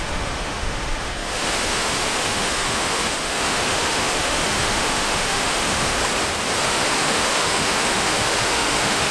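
Shallow river water rushing over stones: a steady, even rush of running water.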